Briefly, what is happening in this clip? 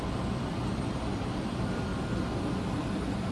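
Steady rush of airflow and engine noise inside an airliner's flight deck on final approach, even and unbroken, heaviest in the low range.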